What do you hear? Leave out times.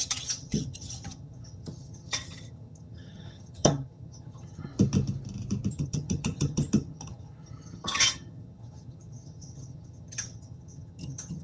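Glass mason jars handled on a table: scattered clicks and clinks of glass and metal lids, and a quick run of ticks as a jar's lid is worked.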